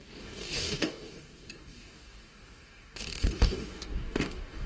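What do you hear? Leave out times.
Cannondale Habit SE full-suspension mountain bike riding right past the microphone.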